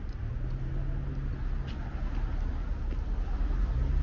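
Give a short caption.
City street traffic: cars driving past on a snowy downtown street, heard as a steady low rumble that swells as vehicles pass.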